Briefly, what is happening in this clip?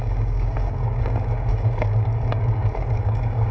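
A bicycle rolling over a wooden boardwalk: a steady low rumble from the tyres and frame, picked up through a handlebar-mounted action camera, with scattered small clicks and rattles.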